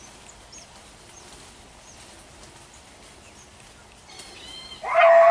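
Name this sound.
dog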